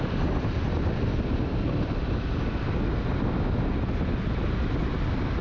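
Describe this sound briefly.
Motorcycle running steadily as it is ridden along a rough road, with engine and rushing noise, heaviest in the low range.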